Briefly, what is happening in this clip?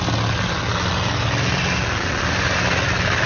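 A few sharp clicks.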